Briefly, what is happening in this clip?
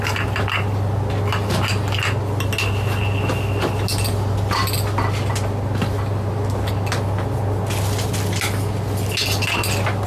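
A steady low hum with scattered light clicks and clinks.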